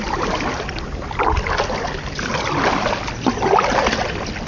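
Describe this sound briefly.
Double-bladed kayak paddle dipping and pulling through calm river water.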